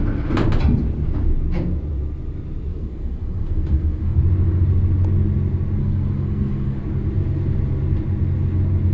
A ride in the elevator of the "City Center"